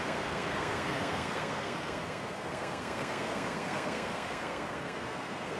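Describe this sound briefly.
Ocean surf breaking and washing ashore.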